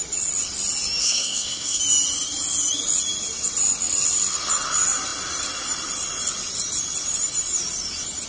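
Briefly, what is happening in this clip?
Ultrasonic dental scaler running, a steady high whine with the hiss of its water spray and the suction, while scaling tartar off the teeth.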